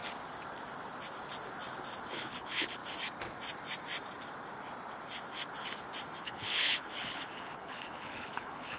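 Gloved hands rubbing and pressing down the seam of a torch-on bitumen roofing membrane, a run of short irregular scraping rubs with a louder scrape about seven seconds in, over the steady hiss of a lit propane roofing torch left burning on the roof.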